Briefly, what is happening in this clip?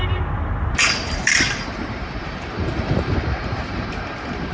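Outdoor railway-station ambience: a steady low background noise with faint voices.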